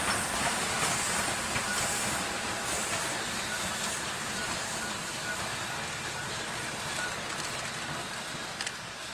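Steam locomotive running past with a steady hiss of steam, its sound easing gradually as it draws away, with one sharp click near the end.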